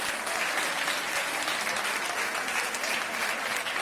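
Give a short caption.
Audience applauding steadily, many hands clapping at once without a break.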